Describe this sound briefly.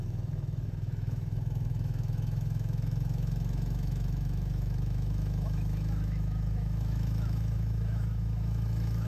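Steady low engine and road rumble of a moving vehicle, heard from on board.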